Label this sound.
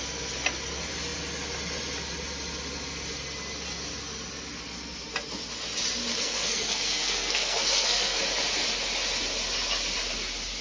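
hiss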